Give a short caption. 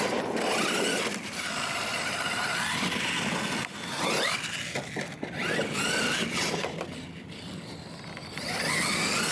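Losi LMT radio-controlled monster truck's electric motor, on a 3S battery, whining in repeated surges that rise and fall in pitch as the throttle is worked, with its tyres scrabbling on dirt.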